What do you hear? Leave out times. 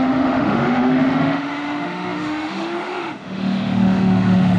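A 2500 hp twin-turbo V8 drag car running at full throttle.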